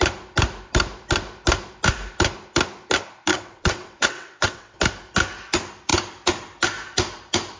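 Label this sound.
hammer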